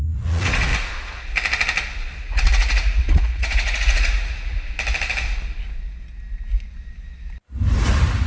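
Automatic gunfire in several rapid bursts, loudest a little before halfway through, then fading to a quieter stretch before cutting off suddenly near the end.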